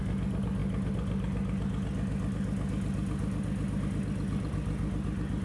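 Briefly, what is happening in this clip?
Honda VTX1800's big liquid-cooled V-twin idling steadily, with an even low pulsing beat.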